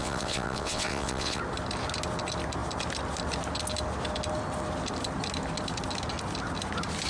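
Hand grease gun being pumped, with light irregular clicking, forcing grease into a trailer wheel bearing held in a bearing packer. A low steady hum runs underneath.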